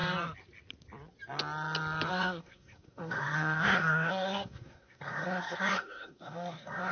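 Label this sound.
goose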